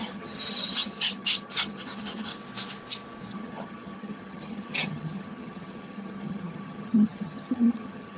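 A pastel stick working on paper: a run of quick, scratchy strokes in the first three seconds, then two more about five seconds in.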